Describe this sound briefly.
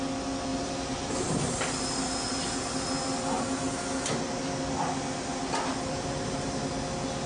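Makino MC-86 horizontal machining center running through a pallet-change cycle: a steady machine hum with several sharp clicks and knocks.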